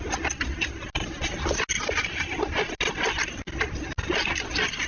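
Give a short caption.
Fingers squishing and kneading rice with curry on a plate by hand: a continuous run of faint, irregular soft clicks.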